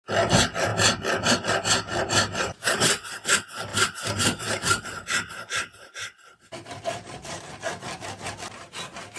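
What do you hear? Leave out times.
Hand saw cutting through a wooden block held in a vise, in quick, steady back-and-forth strokes, stopping briefly a few times.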